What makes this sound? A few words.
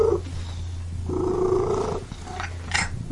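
cat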